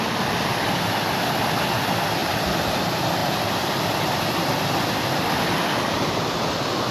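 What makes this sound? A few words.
waterfall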